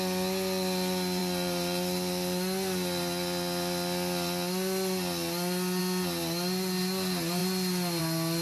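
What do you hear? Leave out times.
Gasoline chainsaw cutting into a wooden log during chainsaw carving. The engine runs at high revs under load.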